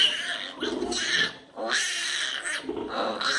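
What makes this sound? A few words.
piglet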